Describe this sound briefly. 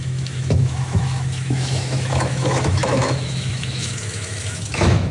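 Refrigerator being loaded: rustling and small clinks as items are put onto its shelves over a steady hum.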